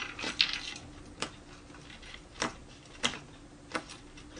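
A charm bracelet on a wrist knocking against a tabletop as hands knead slime: about seven sharp, irregular clicks and jingles.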